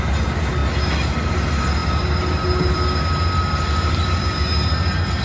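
Norfolk Southern GE Dash 9 diesel locomotives pulling a coal train, their engines running with a deep steady drone, and a steady high-pitched squeal of wheel flanges on the curving track.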